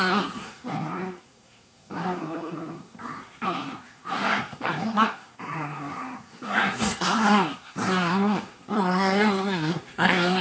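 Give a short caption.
Two small dogs growling in repeated bouts while they wrestle each other in rough play.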